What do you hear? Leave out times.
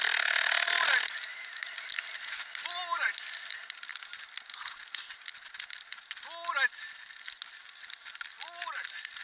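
Bicycle rolling fast over a dirt forest path, its tyres crackling over grit and leaves and the frame rattling.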